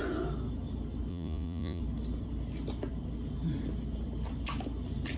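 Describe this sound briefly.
A person chewing rotisserie chicken, with soft mouth sounds and a few sharp clicks.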